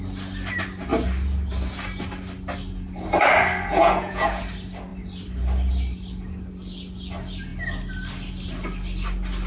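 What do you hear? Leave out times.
Cut steel pieces being set down on a square steel tube stringer: a handful of sharp metal clanks.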